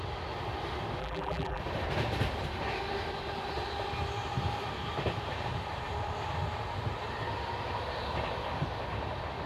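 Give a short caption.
Indian Railways express passenger train running along the line, heard from on board: a steady rumble of wheels on rail with clickety-clack over the rail joints and a sharp click now and then.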